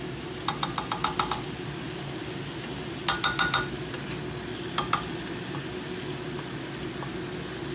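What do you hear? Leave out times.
Stir-frying in a wok: a steady sizzle as a wooden spatula stirs the food, over a steady hum.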